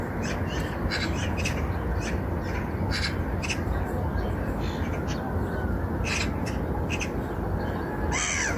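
A flock of birds calling over the water: many short scattered calls, with one louder call near the end, over a steady low background hiss.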